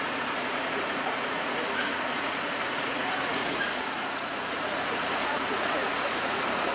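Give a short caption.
Diesel engine of a Magirus aerial ladder fire truck running steadily while it powers the ladder and rescue basket up the side of a building. Voices are heard over it.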